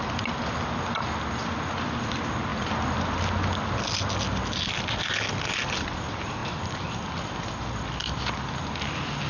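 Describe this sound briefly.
A shallot being peeled and trimmed by hand with a small knife on a wooden board.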